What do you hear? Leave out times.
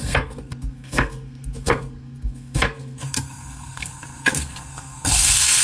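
A vegetable peeler scrapes faintly over a potato.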